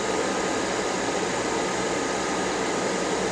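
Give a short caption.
Hot air rework gun blowing steadily, a constant rush of air with a faint steady whine from its fan.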